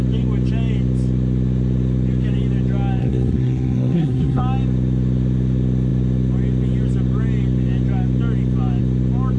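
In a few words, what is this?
truck engine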